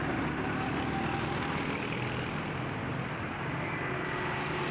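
Road traffic on the street beside the park: a steady rush of vehicles going past, swelling slightly about a second in.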